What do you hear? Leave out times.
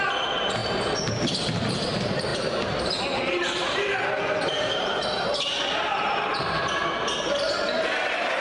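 Live indoor basketball game sound: a ball dribbled on a hardwood court, with short high squeaks and voices from players and crowd, echoing in a large gym.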